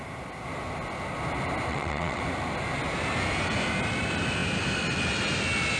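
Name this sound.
jet aircraft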